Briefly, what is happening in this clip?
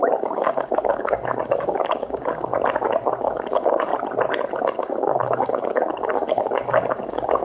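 Exhaled breath blown through a straw into lime water in a stoppered test tube, bubbling continuously.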